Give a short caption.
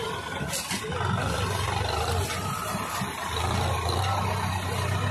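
Farm tractor's diesel engine running under load as it pulls a trailer full of cut sugarcane across the field.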